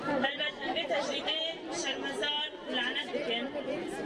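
Speech only: a voice talking without a break.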